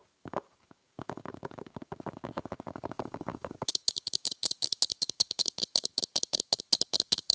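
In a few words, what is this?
ASMR triggers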